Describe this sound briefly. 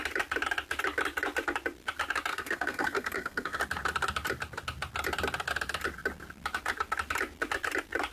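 Steady fast typing on a WASD V3 mechanical keyboard in a heavy CNC aluminum case with thick PBT keycaps: a dense run of keystroke clacks, broken by a few short pauses.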